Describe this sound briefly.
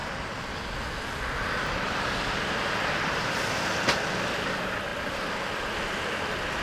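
Road traffic on a wet road.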